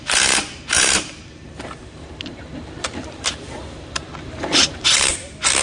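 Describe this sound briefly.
Cordless impact wrench hammering on the rear clutch-bell nut of a Daelim Couple 50cc scooter's belt drive. It runs in five short bursts.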